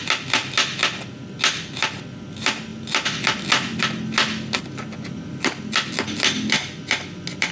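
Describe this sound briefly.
A kitchen knife slicing garlic cloves on a wooden cutting board.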